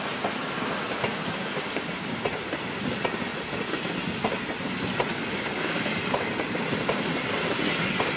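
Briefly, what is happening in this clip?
A train of vintage passenger coaches rolling past, their wheels clicking over the rail joints with the rumble of the bogies.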